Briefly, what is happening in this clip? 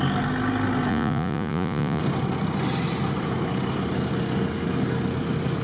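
Off-road vehicle's engine heard from inside the cabin, running at low speed with the revs rising and falling as it crawls along a muddy track.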